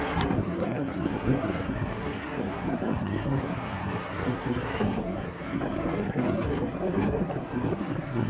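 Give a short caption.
Wind buffeting the camera microphone: a loud, steady rumbling noise that flutters with the gusts.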